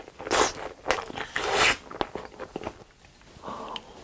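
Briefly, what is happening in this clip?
Close-miked eating.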